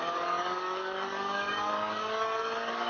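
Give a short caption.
Race-prepared 1999 Mazda MX-5 Miata's four-cylinder engine, heard from inside the cabin, accelerating hard out of a corner.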